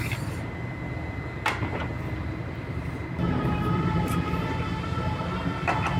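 Steady low shop drone; about three seconds in, a machine whine with several steady pitches starts up and holds. Two sharp clicks, about four seconds apart, come from a metal tram gauge being handled and set against the car's front structure.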